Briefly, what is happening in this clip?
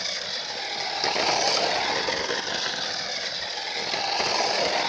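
Toy RC car's small electric motor and plastic wheels running over rough, cracked asphalt with a rattling hiss.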